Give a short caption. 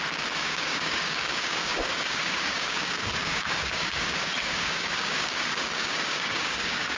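Steady rain, an even hiss with scattered drop ticks.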